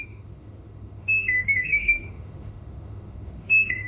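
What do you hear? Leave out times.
Chirp data-over-sound signals played from a smartphone.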